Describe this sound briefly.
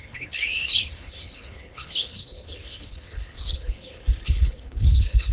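Several songbirds singing and chirping together, with many short phrases overlapping.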